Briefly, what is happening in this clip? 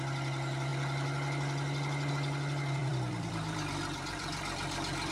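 A sterndrive boat's inboard marine engine running on land, with a garden hose supplying cooling water to its outdrive.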